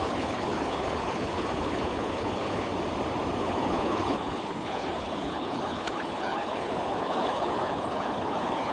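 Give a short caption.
Surf washing steadily onto a sandy beach.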